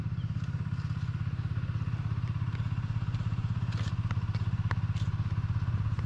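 A small engine running steadily at a constant speed, a low, even, rapidly pulsing hum, with a few faint clicks about three and a half and four and a half seconds in.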